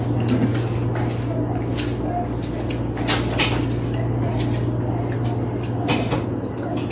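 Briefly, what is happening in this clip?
Light clinks and taps of fingers and food against a stainless steel bowl and a plate as someone eats by hand.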